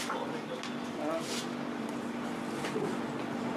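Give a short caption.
Distant, indistinct voices of people out on the field over a steady low hum.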